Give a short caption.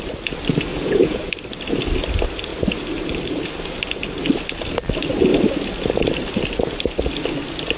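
Underwater ambience: low gurgling water noise with irregular crackling and scattered short clicks.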